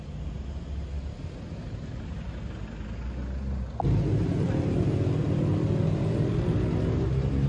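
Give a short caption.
Low, steady rumble of street traffic with cars passing.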